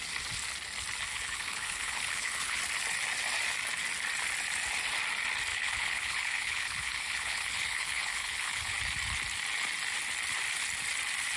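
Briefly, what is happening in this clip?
Crimson glory vine (yamabudo) berries frying in hot oil: a steady bubbling sizzle.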